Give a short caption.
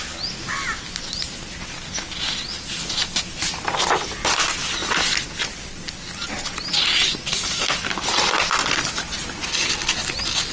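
Sheets of paper rustling as the pages of a handwritten project file are turned and handled, in several separate spells with quieter stretches between.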